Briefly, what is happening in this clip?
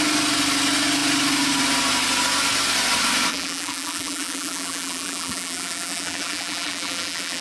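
A yacht's inboard diesel engine running steadily, heard close up from its open engine compartment.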